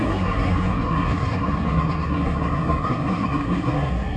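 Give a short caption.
A personal watercraft (jet ski) engine starting and running out of the water on its trailer.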